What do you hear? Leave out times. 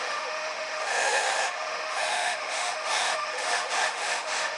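A wood lathe running, with a hand-held turning tool cutting into a spinning cherry blank: a steady hiss of the cut over the machine's hum.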